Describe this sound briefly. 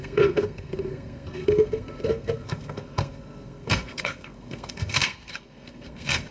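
Kitchen knife cutting fruit and vegetables on a wooden chopping board.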